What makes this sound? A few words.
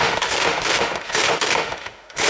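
handgun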